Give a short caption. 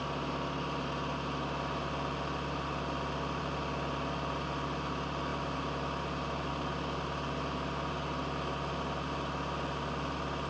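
Engine of a railroad fire patrol car idling steadily while it stands on the track.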